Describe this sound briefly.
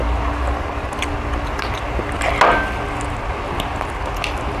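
Small clicks and taps of people eating at a table.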